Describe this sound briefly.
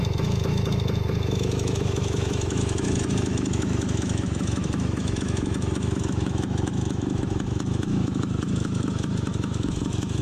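1972 Yamaha RT2 360's single-cylinder two-stroke engine idling steadily on the stand.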